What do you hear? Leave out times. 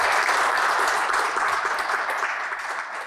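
Audience applause: a few scattered claps.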